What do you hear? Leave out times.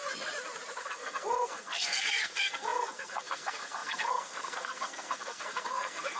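A large flock of chickens and roosters clucking all through, with many short overlapping calls as they crowd in at feed time.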